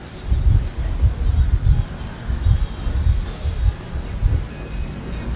Soundscapes > Urban
walking on the street